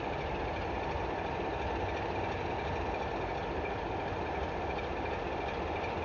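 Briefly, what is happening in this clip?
British Rail Class 33 diesel locomotive's Sulzer eight-cylinder engine idling steadily while the locomotive stands.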